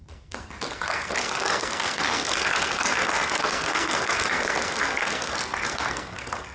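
Audience applauding: a dense patter of many hands clapping that starts about half a second in, holds, and dies away near the end.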